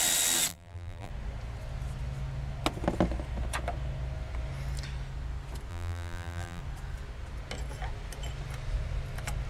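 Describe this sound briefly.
Milwaukee cordless ratchet spinning a bolt down with a steady motor whir, in two runs.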